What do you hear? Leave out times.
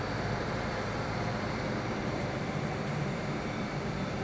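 Steady engine and road noise inside a moving shuttle bus.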